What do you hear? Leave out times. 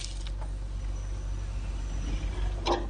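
JCB 3DX backhoe loader's diesel engine running steadily under load with a hydraulic whine, while its bucket scrapes into a pile of soil and stones, with repeated clattering and knocking of rocks.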